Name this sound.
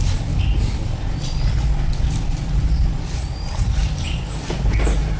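bird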